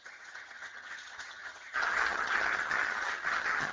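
Audience applauding, the clapping growing clearly louder about two seconds in.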